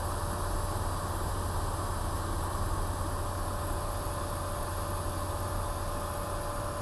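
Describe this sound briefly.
Light single-engine aircraft's piston engine and propeller droning steadily, heard from inside the cockpit, with a constant low hum and a thin steady whine above it. The plane is climbing with power eased back to bring the cylinder head temperature into the green.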